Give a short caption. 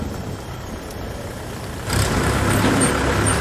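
Motor vehicle engine running.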